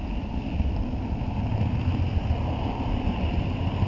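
Model train running fast along the track, heard close up from a camera riding the layout: a steady low rumble of wheels on rail with a high, even hum above it.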